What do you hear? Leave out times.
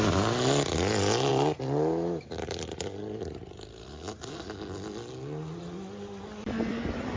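Rally car engine revving hard and dropping off again and again through gear changes and slides on loose gravel, the Mitsubishi Lancer Evolution IX's turbocharged four-cylinder.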